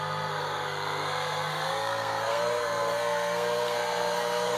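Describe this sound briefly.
Pulling pickup truck's engine at full throttle as it drags a weight-transfer sled down the dirt track, very loud with its pitch wobbling as the tyres bite and slip.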